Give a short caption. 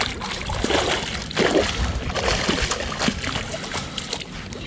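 Hooked walleye thrashing and splashing at the water's surface beside the boat, water sloshing as it is brought to the landing net.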